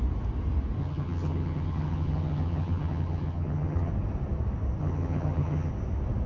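Steady low rumble of a Hayabusa Shinkansen bullet train heard from inside its passenger cabin while the train is running, with a faint click near the end.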